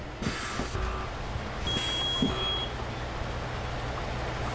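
Hotronix Air Fusion air-operated heat press at work: two short hisses of compressed air as the press runs its cycle, with a steady high beep of about a second from the press starting about two seconds in.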